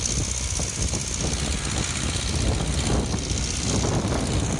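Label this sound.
tractor engine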